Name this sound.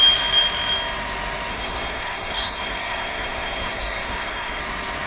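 fishing reel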